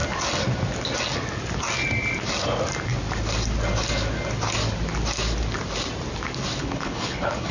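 A cat licking ketchup off the nozzle of an upside-down plastic squeeze bottle. It is a faint, steady run of wet tongue clicks, about one or two a second.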